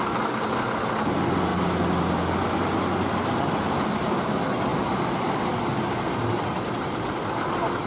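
Diesel engine of a heavily loaded multi-axle lorry running steadily at low speed as it crawls along a rutted mud road, with people's voices in the background.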